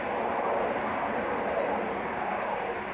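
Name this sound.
train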